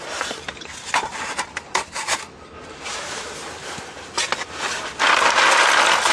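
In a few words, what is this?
coffee grinder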